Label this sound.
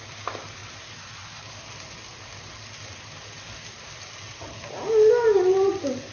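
frying burgers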